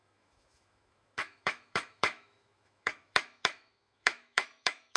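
Small hammer tapping a panel pin through a beehive frame's end bar into the wooden top bar. The taps start about one and a half seconds in and come in three quick runs, about a dozen sharp taps in all.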